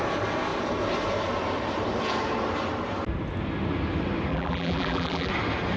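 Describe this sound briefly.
Jet airliners on final approach passing over, their engines running in a steady, loud rush. The sound is cut between several aircraft.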